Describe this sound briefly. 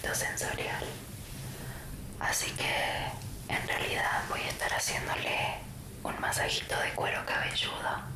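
A woman whispering in Spanish in short phrases with brief pauses, ASMR-style.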